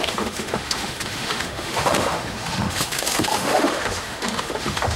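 Water splashing and slopping with irregular knocks against the hull of a small open fishing boat as a Humboldt squid is hauled aboard on a hand-line jig.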